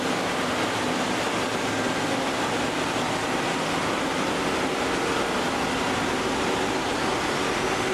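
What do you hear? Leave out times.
Steady machine-shop background noise: an even rush and hum of running machinery and ventilation, with a few faint steady tones, unchanging throughout.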